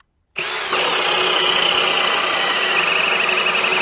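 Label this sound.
power drill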